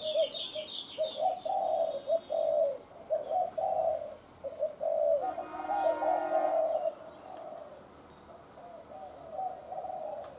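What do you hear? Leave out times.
Spotted dove cooing over and over, one low coo phrase after another with only short pauses.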